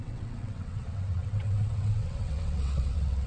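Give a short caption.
Arctic Cat Prowler UTV engine and drivetrain heard from the cab while driving.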